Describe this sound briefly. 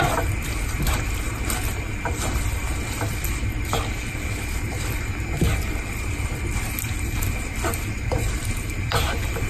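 Wooden spatula stirring and tossing rice-stick noodles and vegetables in a nonstick wok.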